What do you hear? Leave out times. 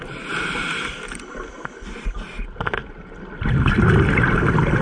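Scuba diver breathing through a regulator underwater.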